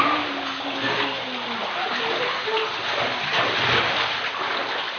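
Rain pouring down onto a wet tiled floor, with splashing as a child slides and rolls through the shallow water.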